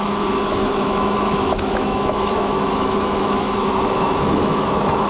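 Electric pressure washer running, its pump humming steadily under the hiss of the water jet spraying into a car's wheel well; the sound cuts off suddenly at the end.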